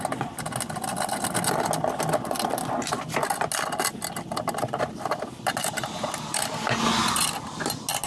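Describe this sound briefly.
Steel parts of a spring-loaded lift-top hinge clinking and rattling in irregular small clicks as they are handled and fitted together.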